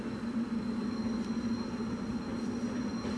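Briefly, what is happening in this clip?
SEPTA Silverliner IV electric commuter train rolling slowly into the station over curved track and switches, its wheels squealing in thin high tones over a steady low hum.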